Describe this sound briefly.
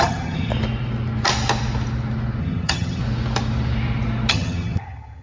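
Sharp clicks and snaps of air-vent parts being pressed into place, in a handful of separate strokes.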